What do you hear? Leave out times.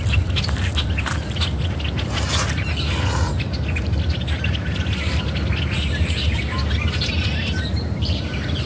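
Many small birds chirping and calling, short scattered notes all through, over a low steady rumble.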